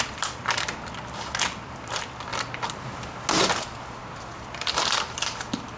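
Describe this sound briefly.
An empty plastic water bottle being stomped and crushed under black motorcycle patrol boots on a concrete step: a string of crunches and stomps.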